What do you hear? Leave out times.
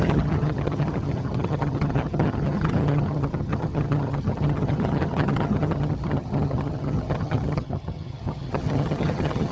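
Heavy wind buffeting the microphone at the open window of a moving train, mixed with the train's running noise.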